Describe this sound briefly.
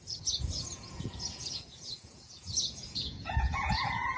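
Small birds chirping in quick, repeated high notes.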